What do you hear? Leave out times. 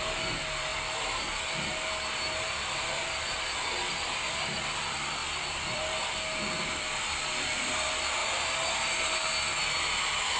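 Corded handheld vacuum cleaner running steadily while its nozzle is worked over fabric sofa cushions, a whining motor tone over a rushing air noise that wavers slightly in pitch.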